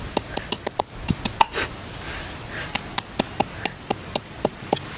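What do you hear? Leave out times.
A pestle pounding red chilies and garlic in an earthenware mortar.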